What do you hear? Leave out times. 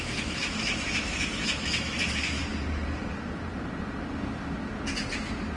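Steady low rumble of distant city traffic.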